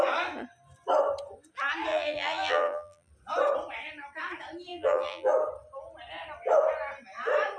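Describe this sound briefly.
Raised voices shouting in a heated family argument, coming in short agitated outbursts with brief pauses between them.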